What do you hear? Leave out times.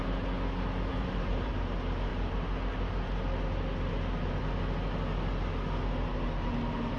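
Semi truck's diesel engine running at low speed as the truck manoeuvres slowly, its note shifting a little.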